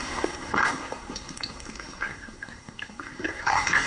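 Mostly quiet room with a few faint, short clicks and ticks scattered through.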